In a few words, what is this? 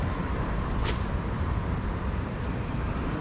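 wind noise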